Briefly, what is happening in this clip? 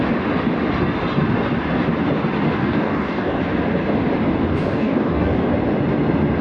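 Freight train of loaded coal hopper cars rolling past close by: the steady running noise of steel wheels on the rails and the cars' rattle, even throughout.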